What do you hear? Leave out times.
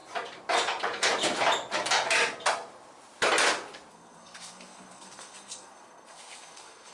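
Irregular metallic clattering and scraping from hand work on a stripped Classic Mini body shell.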